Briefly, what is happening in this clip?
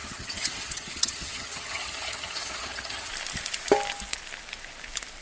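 Campfire crackling and hissing, with many small pops.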